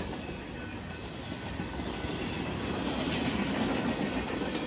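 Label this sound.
freight train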